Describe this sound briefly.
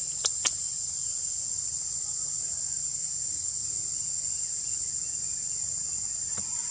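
Steady high-pitched drone of insects.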